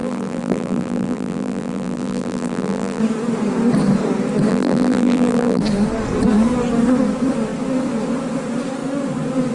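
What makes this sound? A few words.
honey bees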